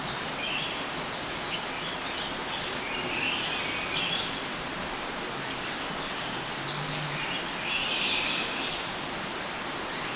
Tropical House Cologne Zoo, Cologne, Germany - Tropical House Cologne Zoo
Record from inside the tropical house of Cologne Zoo /w Zoom H6 Black
8 March 2022, 12:30